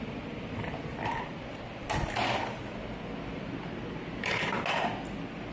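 Plastic toy tractor and trailer being handled on a hard floor: two short bursts of clattering plastic clacks and creaks, about two seconds in and again about four and a half seconds in, with a few faint ticks before them.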